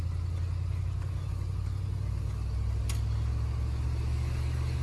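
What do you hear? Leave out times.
1974 Ford F-250 pickup heard from inside the cab while driving.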